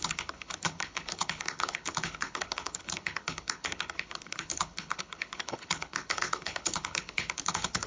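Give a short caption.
Typing on a Corsair K70 MK2 Low Profile keyboard with Cherry MX Low Profile Speed linear switches, a sound test of the keys.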